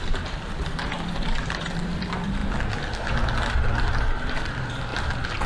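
Rainy city street sounds: a motor vehicle's engine running past, with many small ticks and clicks over a steady wash of noise.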